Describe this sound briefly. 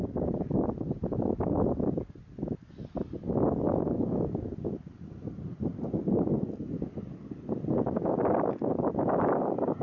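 Wind buffeting the camera's microphone.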